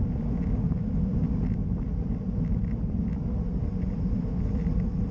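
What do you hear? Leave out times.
Steady low wind rumble on the microphone of a camera riding on a moving road bike, mixed with the hiss of its tyres on the asphalt.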